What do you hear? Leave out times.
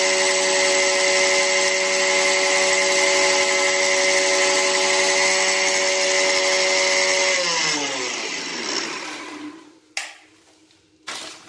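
Sujata mixer grinder's motor spinning up.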